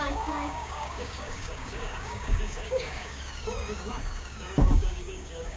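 A child doing a cartwheel on a carpeted floor: a dull thud as hands and feet land, about five seconds in, with a smaller thump halfway through. A child's voice says 'no' at the start.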